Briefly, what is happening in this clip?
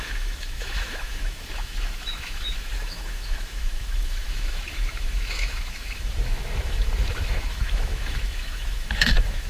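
Kayak paddling on a slow river: paddle strokes in the water with soft splashing, over a low wind rumble on the microphone.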